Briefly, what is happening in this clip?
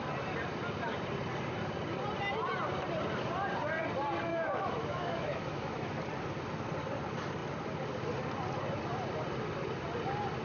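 Steady drone of go-karts running on the track.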